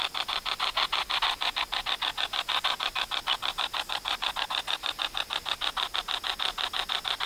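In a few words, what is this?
spirit box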